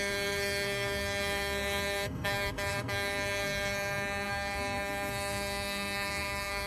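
Semi-truck air horn blowing one long held blast, cut by a few brief breaks around the middle.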